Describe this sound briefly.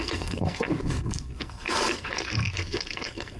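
Close-miked chewing and crunching of crispy fried cheese balls, with wet mouth sounds.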